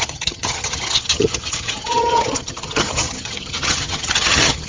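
Clear plastic shrink wrap being pulled off a cardboard box, crinkling and crackling unevenly.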